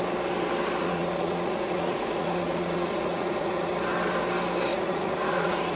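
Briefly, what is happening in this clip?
Benchtop belt and disc sander running with a steady motor hum while a cast epoxy jewel is pressed against its 120-grit belt, a rasping grind that swells and eases as the piece is worked against the belt.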